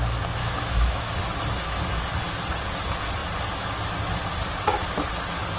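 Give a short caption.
Sliced onions and garlic sizzling steadily in hot oil in a pot.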